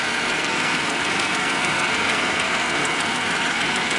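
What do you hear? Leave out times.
A 1998 GMC 3500 tow truck's 7.4-litre V8 runs steadily while the wrecker's hydraulic boom is worked.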